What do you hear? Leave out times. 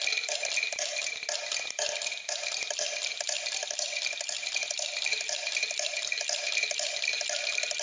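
Sampled pocket-watch ticking from the Watchmaker sample library, several watch sounds layered into a fast, dense rhythmic pattern through EQ, delay and reverb. It sounds thin.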